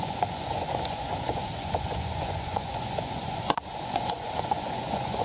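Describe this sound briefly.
Steady heavy rain hissing down with scattered drips.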